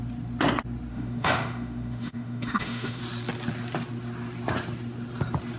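Two sharp knocks on a hard floor, then a faint scuffing hiss with light taps as a child is dragged by the leg along a school hallway floor.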